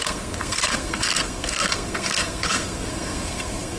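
Plastic scraper dragged over a plastic capsule-filling tray, sweeping excess powder off it. About six short, quiet scrapes come in the first three seconds, then it goes quieter.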